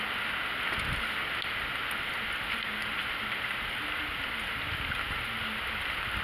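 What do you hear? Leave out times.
Snowstorm outdoor ambience: a steady hiss with a few scattered sharp ticks.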